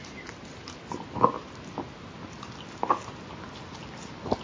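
A German Shorthaired Pointer–Australian Cattle Dog mix gnawing on a bone, giving a few faint separate crunches and clicks. The loudest come about one and a half seconds in and again around three seconds.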